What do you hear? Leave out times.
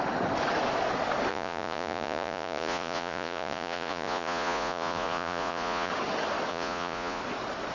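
Spring ice drift on a river: a steady hiss of fast meltwater carrying broken ice floes.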